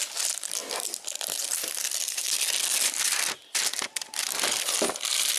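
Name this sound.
shrink-wrap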